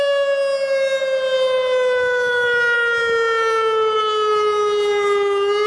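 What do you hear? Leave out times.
A warning siren wailing: one long tone that slides slowly down in pitch for most of the time.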